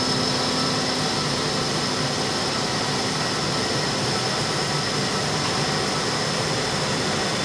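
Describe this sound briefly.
CNC lathe running a machining cycle behind its closed door: a steady high whine over an even hiss of coolant spraying against the window.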